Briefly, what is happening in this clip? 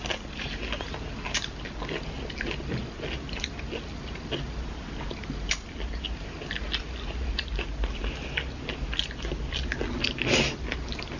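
Close-miked eating: chewing and crunching of crisp fried taquitos, with irregular crunches and wet mouth sounds throughout.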